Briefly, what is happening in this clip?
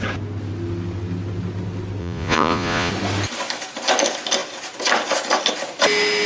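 Clicks and knocks of hands handling wood and metal parts, a threaded rod and nuts, on a home-made wooden lathe.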